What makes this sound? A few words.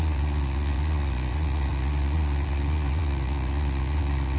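tractor engine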